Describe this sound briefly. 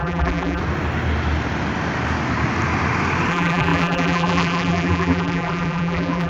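Street traffic: a car passes close by.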